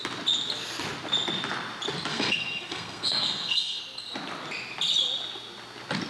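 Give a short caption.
Basketball game sounds echoing in a gym: the ball bouncing on the court, brief high sneaker squeaks on the floor several times, and crowd chatter throughout.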